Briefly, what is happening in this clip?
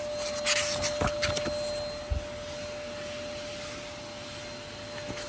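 Pages of a paperback book being handled and turned.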